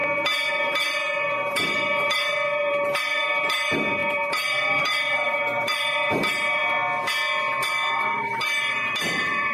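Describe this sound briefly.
A hanging metal temple gong struck over and over with a stick in a fast, even rhythm, its ringing tones sustained and overlapping between the strokes.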